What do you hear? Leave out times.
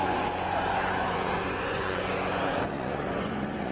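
Demolition derby compact cars' engines revving hard over a rough steady rumble, the pitch climbing and falling in two long pulls.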